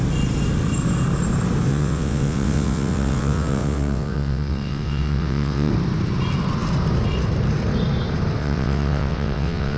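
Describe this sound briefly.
Motorcycle engine and surrounding street traffic heard from a camera on the bike, a loud steady low rumble, with a few short vehicle horn toots.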